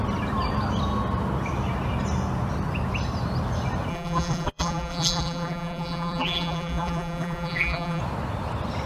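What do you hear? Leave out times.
Outdoor ambience of a steady low background rumble with scattered short bird calls, some chirping and some sliding.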